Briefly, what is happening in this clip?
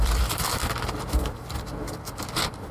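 Light crackling and clicking of display adhesive strips and their plastic backing being handled and peeled apart, with a few dull low thumps.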